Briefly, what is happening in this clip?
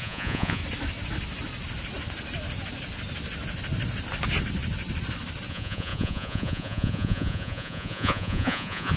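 Dog panting softly and rustling in the grass as it squirms on its back while being rubbed, over a steady high hiss.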